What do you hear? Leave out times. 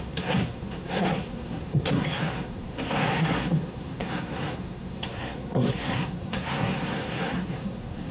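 A cutting board scraping and pushing crushed coral gravel flat on the bottom of an aquarium, in irregular strokes with scattered knocks.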